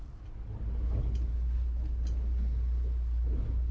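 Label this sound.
boat engine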